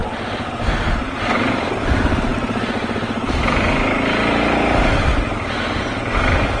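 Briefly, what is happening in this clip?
CFMoto ATV engine running, its revs rising and falling a few times while the quad is stuck.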